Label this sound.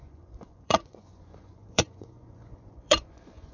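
strikes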